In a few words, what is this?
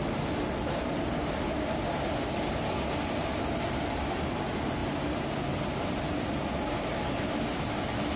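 locomotive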